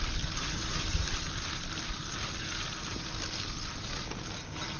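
A spinning reel on a carp rod being wound in against a hooked fish, heard as a quiet steady mechanical sound under even hiss.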